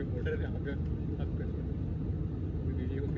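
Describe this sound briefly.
Steady, loud cabin noise inside an Airbus A320 on approach to land, heard from a window seat by the wing: a constant low roar of engine and airflow.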